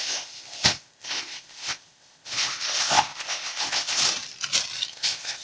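A plastic freezer bag filled with sliced bell peppers crinkling and rustling as it is handled. There is a sharp tap about a second in, a short pause, then more rustling.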